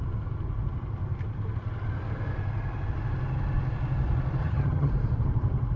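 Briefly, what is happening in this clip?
Honda CG 125's single-cylinder four-stroke engine idling steadily, heard close up from the rider's seat.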